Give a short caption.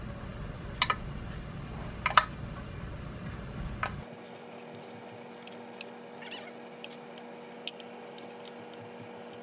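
Light clicks and taps of a serving utensil against ceramic dishes and a pan as beef pieces are plated onto curry and rice, over a steady room hum.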